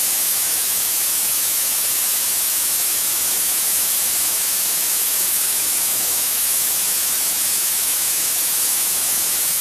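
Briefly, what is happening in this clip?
Steady loud hiss of compressed air from a paint spray gun in a spray booth, unbroken throughout.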